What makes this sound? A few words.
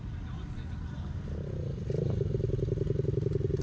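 motorcycle engine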